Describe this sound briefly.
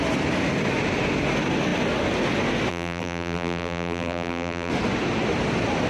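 Busy city street traffic at a crossing: a steady wash of road noise and engine hum from buses and cars driving past close by, swelling a few times as large vehicles go by.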